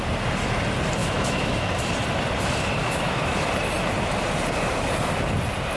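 Passenger hovercraft's engines and lift fans running steadily while it sits on its inflated skirt on the pad: a loud, even rumble and rush of air with a faint high whine over it.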